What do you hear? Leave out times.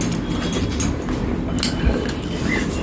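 A pet dog whining softly in a few short, high squeaks while begging for food, over small clicks of fingers working rice on a steel plate and a steady low hum.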